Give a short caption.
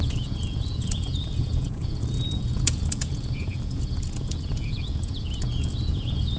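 Log campfire crackling and popping over a steady low rush of flames.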